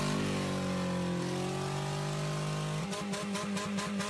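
Car engine revving hard: a held note that sags a little and climbs again, breaking into a fast, even pulsing about three seconds in.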